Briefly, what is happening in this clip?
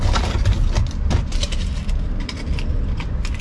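Hands crinkling and folding a shiny foil wrapper around a branch lure.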